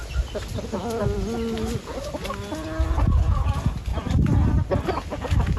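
Aseel chickens calling, with one drawn-out call held in flat steps of pitch from about one to three seconds in. Low thuds follow near the middle, the loudest a little past four seconds.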